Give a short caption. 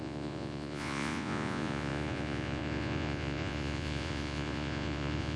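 Motorcycle engine running.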